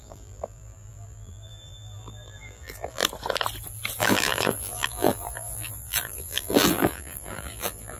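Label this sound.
footsteps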